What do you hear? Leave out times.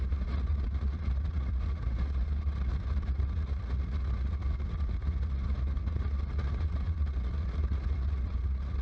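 Wind rushing over a helmet-mounted camera on a motorcycle riding at highway speed: a steady low rumble with the bike's running drone under it and a thin, level whine held high above.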